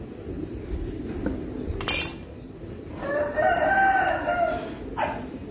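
A rooster crowing once, a call of about a second and a half that starts a little past halfway through. A single sharp knock comes about a second before it.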